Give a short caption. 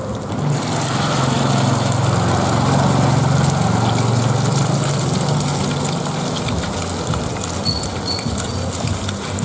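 River-worm (rươi) batter frying in hot oil in a pan.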